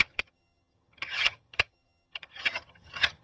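Skimlite SnapLite push-button pool pole being worked: the aluminium sections slide through the lock housing with short scrapes, and several sharp clicks sound as the spring button snaps into the holes and locks the section.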